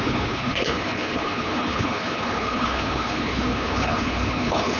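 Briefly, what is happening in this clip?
Metal spatula stirring and scraping masala-coated potatoes around a steel wok on a gas hob.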